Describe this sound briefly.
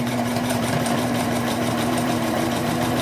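Electric home sewing machine running at a steady speed, stitching a seam through quilt fabric: a constant motor hum with a rapid, even ticking of the needle.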